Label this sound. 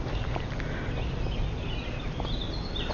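birds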